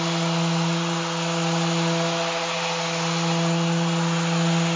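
Electric random orbital sander with a 220-grit disc running steadily across a beech butcher block countertop: a constant hum over a sanding hiss.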